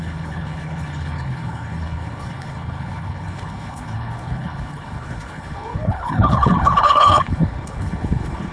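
Flock of hens pecking at scattered feed, with a low steady murmur. About six seconds in, one hen gives a loud call lasting over a second, rising in pitch and then held.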